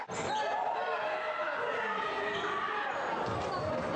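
Basketball game sound in a large echoing gym: a ball bouncing on the court amid players' voices. The sound drops out briefly about a quarter second in.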